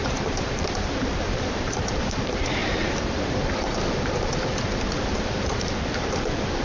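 Computer keyboard being typed on: irregular, quick keystroke clicks over a steady hiss.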